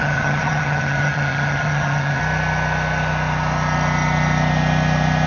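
Kawasaki FH721V 25 hp V-twin engine on a zero-turn mower running steadily on a freshly installed replacement carburetor, set with no adjustments.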